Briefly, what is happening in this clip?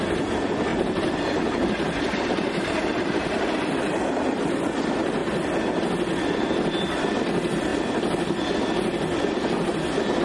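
Freight locomotive horn sounding a series of blasts for a grade crossing: long, two short.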